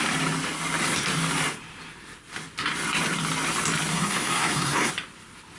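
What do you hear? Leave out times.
Hand-cranked bead-rolling machine turning a galvanized steel pipe between its rollers to press an inward bead: a steady mechanical rattle of gears and rollers, with scattered clicks. It stops briefly several times and starts again.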